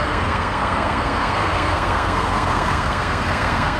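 Jet engines of a Boeing 747-400 climbing out after takeoff: a steady, loud noise.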